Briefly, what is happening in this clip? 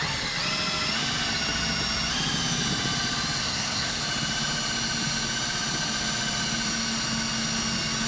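Power drill driving screws.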